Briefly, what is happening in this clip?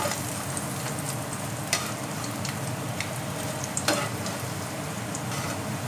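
Pakoras deep-frying in hot oil in a pan: a steady sizzle and bubbling, with a few sharp taps as a spatula turns them against the pan.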